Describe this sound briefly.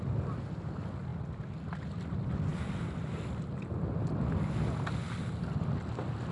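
Wind buffeting the microphone in low rumbling gusts, over the wash of choppy sea water around the boat.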